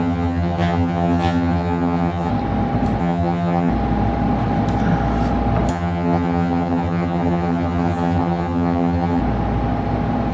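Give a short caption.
Scattered light taps of a long sashimi knife touching a wooden cutting board as fish is sliced, over a steady background hum.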